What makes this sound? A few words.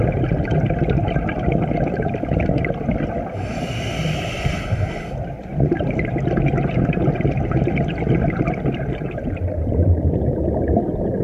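water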